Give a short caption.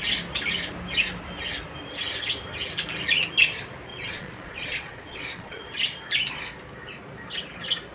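Pomeranian puppies eating from a shared food bowl: faint, quick lapping and chewing clicks mixed with high, thin chirping squeaks.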